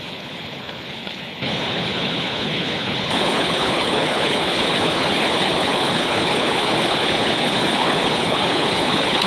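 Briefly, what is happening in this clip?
Steady rushing roar of whitewater from Duebendorff Rapid on the Colorado River.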